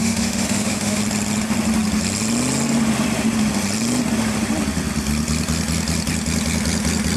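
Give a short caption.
Homemade 392 cc air-cooled four-stroke V8 motorcycle engine, built from two Honda CB350F four-cylinder engines, idling.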